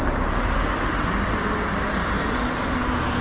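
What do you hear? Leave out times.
Steady road traffic noise, with one vehicle passing louder.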